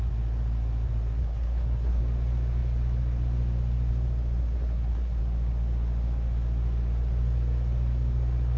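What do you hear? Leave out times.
Steady, deep drone of the Lockheed Super Constellation's four Wright R-3350 radial piston engines and propellers in cruise, heard from inside the cockpit.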